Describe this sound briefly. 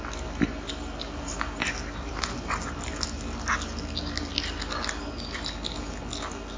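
Tabby cat chewing and biting turkey slices from a plate: an irregular run of quick, sharp clicks and smacks close to the microphone.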